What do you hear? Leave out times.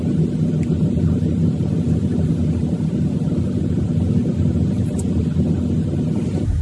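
A faint, steady low hum of background noise.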